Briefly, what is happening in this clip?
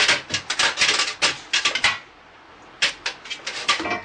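Hand tools clinking and scraping against the steel beam and brickwork.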